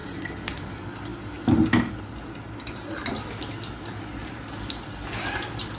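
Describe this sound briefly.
Tilapia pieces frying in hot vegetable oil in a wok: a steady sizzle with scattered crackling pops.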